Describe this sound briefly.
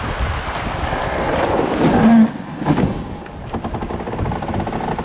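Wind buffeting the microphone over water rushing and splashing past the hull of a sailboat under way.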